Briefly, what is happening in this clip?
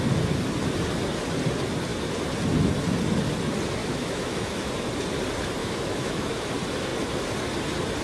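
Flooded river rushing past in a raging torrent: a steady roar of water.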